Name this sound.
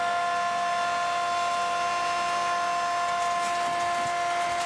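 car baler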